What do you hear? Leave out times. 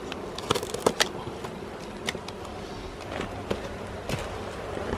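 Utility knife cutting and scraping through the tape and cardboard of a bee nuc box: irregular short scrapes and clicks.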